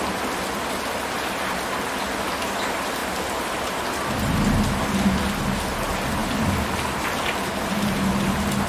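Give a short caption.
Heavy rain falling steadily on a roof and trees.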